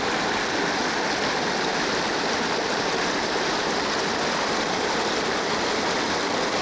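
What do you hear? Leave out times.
Small stream of water splashing down over rocks in a steady rush.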